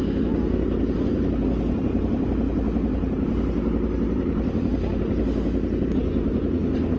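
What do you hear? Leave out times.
Yamaha R1 sport bike's inline-four engine running steadily, a dense low-pitched sound with no revving.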